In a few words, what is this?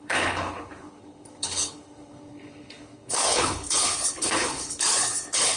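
spoon stirring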